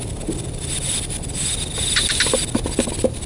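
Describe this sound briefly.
Outdoor ambience of a steady high insect drone over a low wind rumble.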